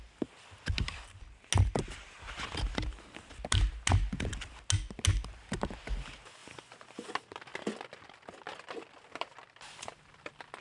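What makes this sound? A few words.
knife chopping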